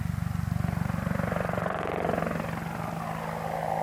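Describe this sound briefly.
Boeing AH-64D Apache attack helicopter's rotor and twin turboshaft engines, growing steadily louder as it approaches.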